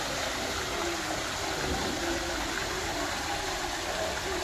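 Waterfall rushing steadily, a constant even wash of falling water.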